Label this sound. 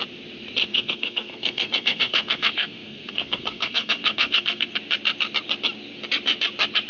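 heron chick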